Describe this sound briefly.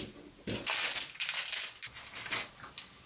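Plastic packaging crinkling and rustling, mixed with clicks and knocks of the black plastic track sections of a Lionel battery-powered toy train set being handled.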